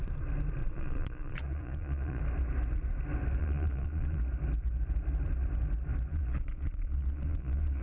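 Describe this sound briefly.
Wind rushing over a bike-mounted action camera's microphone during a fast road-bike descent, a loud, steady low rumble with tyre noise on asphalt.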